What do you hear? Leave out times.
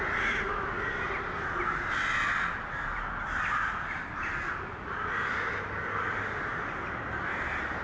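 A flock of crows cawing over and over, several calls overlapping at irregular intervals, over a low steady background hum.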